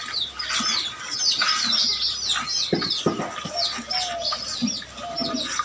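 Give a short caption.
A calf feeding with its muzzle down in a rubber bucket, giving irregular knocks and scrapes against the bucket. Hens cluck and small birds chirp busily in the background.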